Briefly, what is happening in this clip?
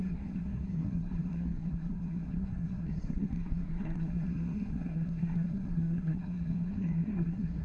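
A 21-foot Chaparral H2O bowrider under way at steady cruising speed: its engine drones evenly with the hiss of the hull moving through the water.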